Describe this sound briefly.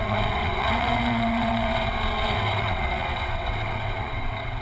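Ferrari 458 Challenge's V8 engine heard from inside the cabin at racing speed. The pitch repeatedly climbs and drops back as the car accelerates and changes gear.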